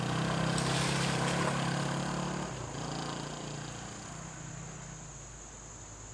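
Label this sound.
motorcycle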